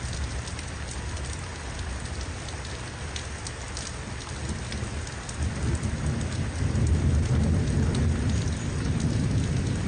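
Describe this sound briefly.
Steady rain falling.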